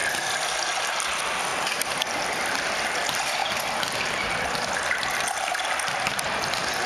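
Steady din of a sports hall during volleyball warm-up, with a few faint ball smacks standing out.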